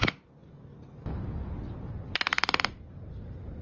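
Metal spoons lifted out of a sand mould with an iron hook: two short bursts of very rapid metallic rattling, one right at the start and one about two and a half seconds in, with a gritty scraping of sand between them.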